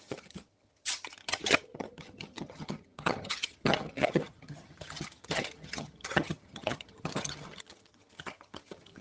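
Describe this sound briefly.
A cardboard shipping box being folded and assembled by hand: a run of irregular creases, crinkles and knocks of the board.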